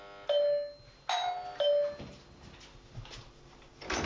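Two-tone doorbell chime ringing: a low tone about half a second in, then a high-low ding-dong a second later, each tone ringing on and dying away. Near the end, a short clatter as the door handle is worked and the door opened.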